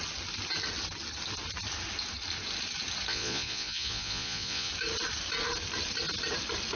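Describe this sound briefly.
Beaten eggs and shrimp sizzling in hot oil in a wok, with a steady hiss. A metal spatula clicks and scrapes against the wok at irregular intervals as the egg is stirred and turned.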